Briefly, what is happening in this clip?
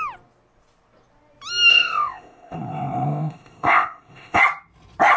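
A series of animal calls.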